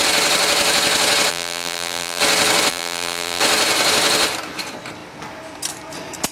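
Goodyear welt inseam chain-stitch machine running steadily as its awl and needle sew the welt onto a shoe. It stops abruptly about four and a half seconds in, and a few scattered clicks and a short loud burst follow near the end.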